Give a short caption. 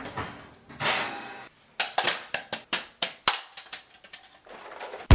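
A string of sharp knocks and clicks, irregular and some in quick clusters.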